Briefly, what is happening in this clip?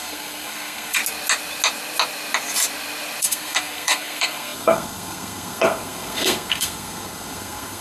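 Knife cutting through a brownie's crisp, crackly top crust: a run of sharp crackling clicks.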